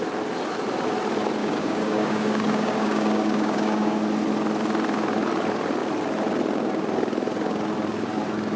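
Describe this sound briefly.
Sikorsky S-76D helicopter with its twin turboshaft engines, hovering low and descending to land: loud, steady rotor and turbine noise over a constant droning hum.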